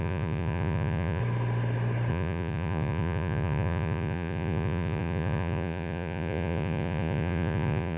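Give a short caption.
JCB 3DX backhoe loader's diesel engine running steadily as it digs and loads soil, a loud deep drone.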